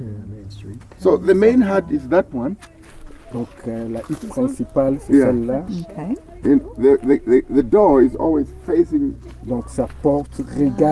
Kunene, Namibia - Himba chief long interwiew
I was in Namibia, the Kunene Region, camping with a group of 9 people from different countries. Here you can listen to our official meeting with the chief of an Himba Village, close to the Opuwo city. Our Himba guide translates for us chief's questions and gives him back our answers and our questions. The Himba chief was very curious to know how could 10 people from different places meet to be there all together. He was also curious about our countries, how far they were (in walking days!). He could not imagine people non having any children, or man having just one wife... His second wife joined us and you will hear us greeting her saying "Moro!" which means hallo in Himba.
You can hear our guide explaining in details how the chief id dressed, the special giraffe-leather shoes he has, etc. Then he shows us the way the woman are dressed and coloured with the special mix of Ocra anf animal fat, which is typical of the Himba women.